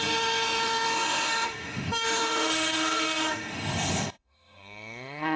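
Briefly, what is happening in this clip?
Diesel locomotive horn sounding two long blasts.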